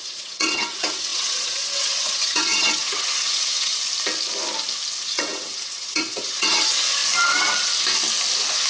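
Sliced onions and garlic-ginger paste frying in hot oil in a metal pot, with a steady sizzle. A steel spoon stirs them, clinking and scraping against the pot's side about once a second.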